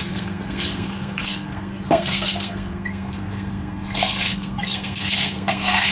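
Soaked, drained glutinous rice being scooped into a steamer pot: a run of short rustling swishes, with one sharp knock about one and a half seconds in and a quieter spell around the middle. A steady low hum runs underneath.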